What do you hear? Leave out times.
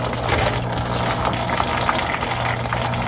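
Engine oil draining from around the loosened oil filter of a Cat C12 diesel in thin streams, splashing steadily into a drain pan.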